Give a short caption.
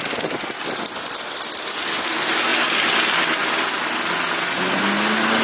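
Mountfield Emperor lawnmower's Briggs & Stratton petrol engine running.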